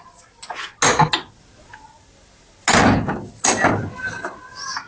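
Metal clunks and knocks as a rusty cast-iron hand-cranked meat grinder is handled and its crank handle is worked off the shaft. Two loud clunks come about one and three seconds in, with smaller knocks after them and one more near the end.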